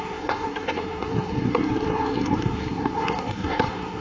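Tennis ball being struck with a racket and bouncing on the court: a few sharp pops, the loudest about half a second in, then others near two and four seconds in.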